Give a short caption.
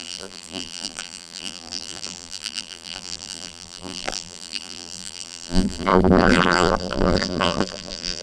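Water heard through an underwater camera.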